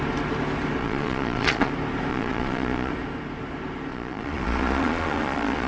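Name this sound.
boat hoist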